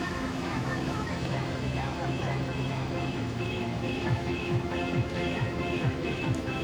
Many middle-aged women are dancing and dance aerobics
Sony Hi-MD MZ-RH1 +Sony ECM-MS907